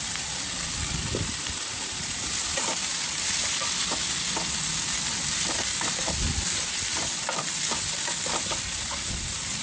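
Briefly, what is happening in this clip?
Meat and leafy greens sizzling in a nonstick frying pan over a gas burner, stirred with a wooden spatula that clicks and scrapes against the pan.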